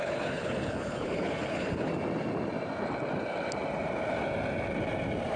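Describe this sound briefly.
Horn blasts from an RC construction model's sound module.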